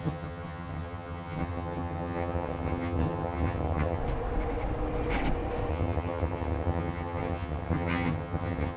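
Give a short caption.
Pen writing cursive on lined notebook paper: quiet scratching of the pen strokes, broken by short light clicks as the pen lifts and touches down.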